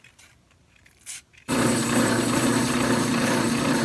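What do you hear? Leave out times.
Drill press running and spinning a brass cartridge-casing pen body while sandpaper is held against it.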